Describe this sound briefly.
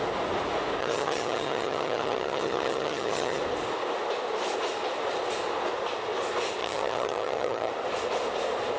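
Alishan Forest Railway narrow-gauge train running steadily, likely through a tunnel: a constant rolling rumble with light, irregular clicks of the wheels over the rail joints.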